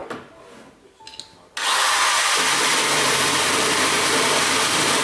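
Power drill drilling a hole through the door lock switch mounting plate on a car door, after a few light handling knocks. The drill starts suddenly about two seconds in, runs steadily and cuts off suddenly.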